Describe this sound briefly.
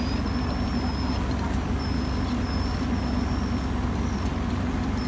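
A steady, loud engine drone of the machinery hoisting the tuna, with a thin high whine that comes and goes.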